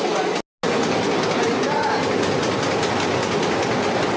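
Steady din of a street-food frying stall: oil sizzling in wide iron kadais and burners running, with a brief silent gap just under a second in.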